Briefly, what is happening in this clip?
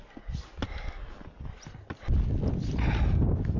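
Skis on climbing skins sliding and stepping uphill on snow, stride after stride, with a low rumble of wind on the microphone.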